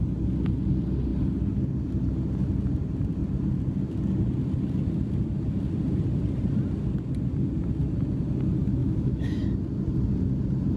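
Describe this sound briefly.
Steady low rumble of a jet airliner's engines and airflow heard inside the cabin during the climb after take-off.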